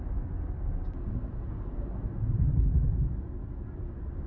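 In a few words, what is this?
car interior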